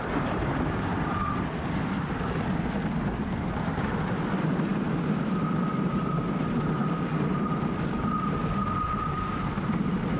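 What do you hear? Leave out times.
Wooden roller coaster train running along its wooden track: a loud, steady rumble of the wheels and rushing air.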